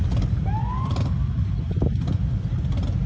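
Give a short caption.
Steady low rumble of many touring motorcycle and trike engines running together.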